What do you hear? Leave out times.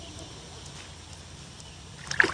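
Mostly quiet, with scattered short, faint splashes of a stick prodding shallow muddy water.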